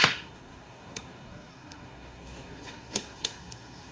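Small hand tools handled on a tabletop: a brief clatter just after the start, then a few light clicks as a screwdriver is picked up.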